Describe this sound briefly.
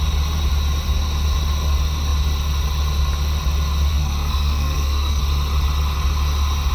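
Jeep engine idling, a steady low drone heard close through the hood, as the Jeep creeps slowly along a dirt trail.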